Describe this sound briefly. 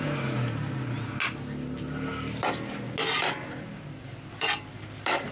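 A metal serving spoon clinks against an aluminium cooking pot and dishes as rice pilaf is served, with about six sharp separate clinks.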